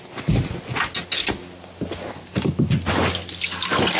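Irregular knocks and thunks with some dripping water, from handling gear and a fish aboard a fishing boat.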